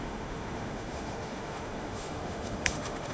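Steady rush of fast river water flowing past, with a sharp click and a few smaller ticks about two and a half seconds in.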